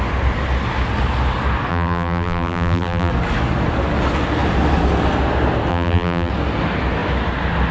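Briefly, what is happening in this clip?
Steady road traffic noise: a constant low engine hum with the hiss of cars passing now and then on a wet road.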